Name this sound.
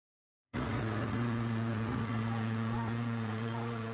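machinery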